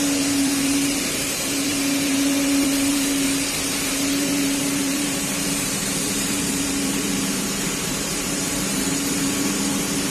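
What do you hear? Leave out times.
Corrugated metal flexible hose-making machine running steadily: a constant mechanical hum over a hiss.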